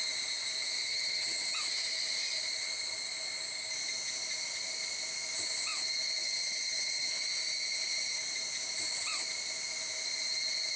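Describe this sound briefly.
Fairy pitta alarm call.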